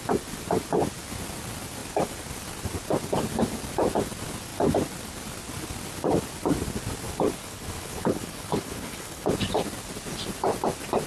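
Irregular light taps and knocks of someone writing on a board, single strokes and short quick clusters.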